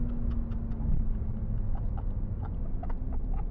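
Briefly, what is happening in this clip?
Porsche 911 Turbo S's 3.8-litre twin-turbo flat-six heard from inside the cabin, pulling hard with its pitch rising.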